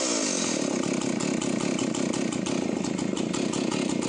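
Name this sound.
chainsaw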